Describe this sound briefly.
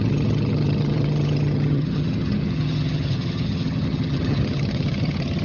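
1946 Harley-Davidson WL's 45-cubic-inch flathead V-twin pulling hard, heard from a camera mounted on the bike.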